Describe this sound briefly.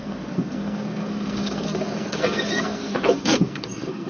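Nissan Navara's engine running steadily at low speed, heard from inside the cab as the truck crawls along a rough bush track, with a few sharp knocks and rattles from the body and suspension over bumps.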